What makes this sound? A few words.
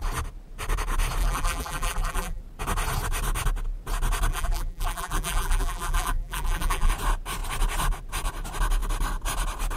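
pen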